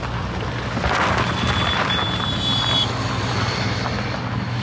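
Kia Seltos diesel SUV engine running as the car drives past on a dirt track, with tyre noise on the gravel and a louder rush of noise about a second in. A thin high tone sounds briefly near the middle.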